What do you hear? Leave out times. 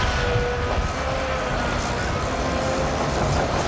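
Diesel earthmoving machinery working: an articulated dump truck driving off loaded and a crawler loader pushing soil, their engines running steadily with a wavering whine.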